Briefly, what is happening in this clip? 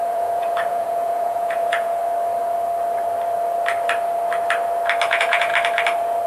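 Keystrokes on a white backlit computer keyboard: scattered single keypresses.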